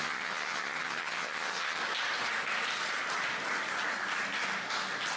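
An audience applauding, tapering off near the end.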